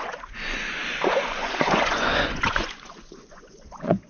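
Shallow water sloshing and splashing for about three seconds, then quietening, with one more sharp splash near the end.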